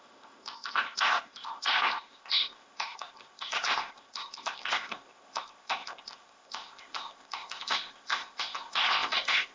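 Typing on a computer keyboard: irregular key clicks with short pauses, then a quicker, louder flurry of keystrokes near the end.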